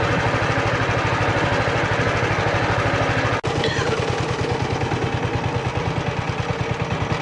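Small boat engine running steadily with a rapid even chug, briefly dropping out about three seconds in.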